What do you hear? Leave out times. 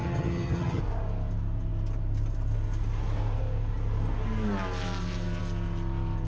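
Cabin sound of a Mazda Miata race car's four-cylinder engine holding a steady low drone as the car creeps along without acceleration after a throttle cable problem. Other race cars pass several times, their engine notes sweeping past and falling in pitch.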